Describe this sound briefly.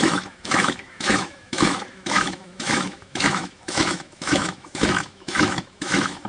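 Hand-milking a cow.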